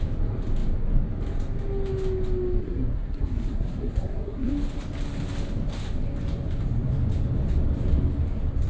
Linz, Harbach, Tram - tram ride
tram ride on line 1 towards University
(Sony PCM D50, OKM2)